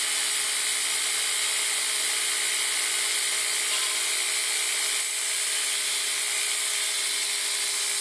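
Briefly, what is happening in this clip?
Belt grinder running steadily with no steel on the belt: a constant high hiss over a steady hum.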